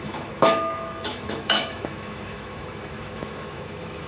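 A metal spatula strikes the side of a metal kadai while stirring a masala: one ringing clang about half a second in, then two lighter clinks. After that only a low steady hiss remains.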